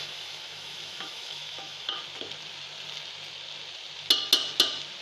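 A wooden spatula stirs and scrapes sugar-coated rice in a metal pot over a high gas flame, over a steady frying hiss. About four seconds in come three sharp knocks of the spatula against the pot.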